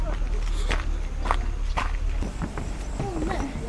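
Footsteps on a gravel path, about two steps a second, with faint voices of other people in the background.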